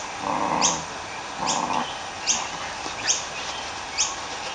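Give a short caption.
A puppy growling in three short bursts during play.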